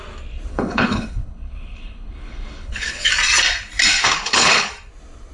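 Notched trowel scraping tile adhesive across the wall in separate strokes: one about half a second in, then a quick run of four in the second half.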